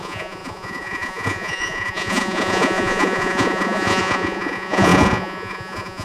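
Stockholm metro train (C20 stock) at the platform, giving a steady high squeal of several held tones that stops near the end. About five seconds in there is a brief loud rush of noise.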